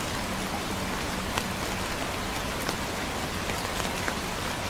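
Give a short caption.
Gentle rain falling steadily on wet pavement and vegetation, with scattered individual drops tapping sharply.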